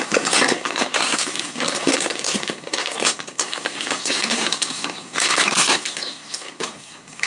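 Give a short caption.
A paper envelope being torn open and worked by hand: irregular crinkling, rustling and ripping.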